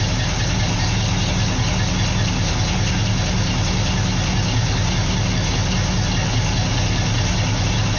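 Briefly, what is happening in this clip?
1964 Pontiac GTO's 389 V8 running steadily at idle while still cold, its carburetor without a choke.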